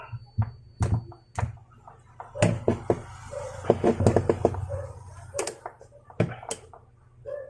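Small clicks and ticks of a yellow film capacitor and its circuit board being twisted back and forth by hand to fatigue and snap off one of the capacitor's wire legs. A few short yelping calls sound over it, the most at about a third of the way in and again near the middle.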